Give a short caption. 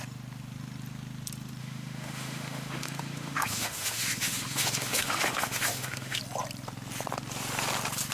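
A steady low drone of several even tones runs under the scene.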